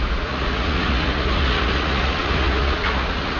ratingen, kirchgasse, city parkhaus
fahrzeuge und lüftungsresonazen im city parkhaus, morgens
soundmap nrw
topographic field recordings and social ambiences